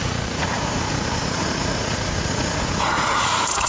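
A faint hiss, then from about three seconds in a louder gas hiss and a short burst of rapid crackling clicks near the end: a gas torch lighter being used to light a firework battery's fuse.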